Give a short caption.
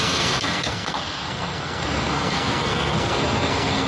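Steel ladle and spoon knocking and clinking against a steel cooking pan and serving plate, a dozen or so short sharp knocks, over a steady background rumble and hiss of street traffic.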